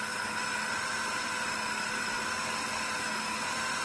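Food processor motor running steadily at one constant speed, its blade churning ground Spanish mackerel into a smooth fish paste for pempek.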